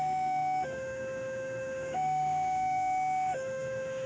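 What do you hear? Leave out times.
Railroad crossing warning alarm sounding a two-tone signal.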